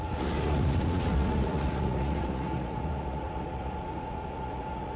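Pinaka solid-fuel rocket launching from a multi-barrel rocket launcher: a rushing roar that builds to its peak about a second in, then slowly fades as the rocket climbs away. A thin steady high tone runs underneath.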